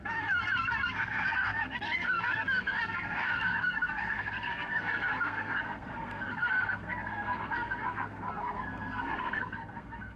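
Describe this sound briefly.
A flock of waterfowl calling.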